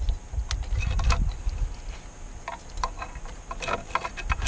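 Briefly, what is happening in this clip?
Metal climbing gear clicking and clinking.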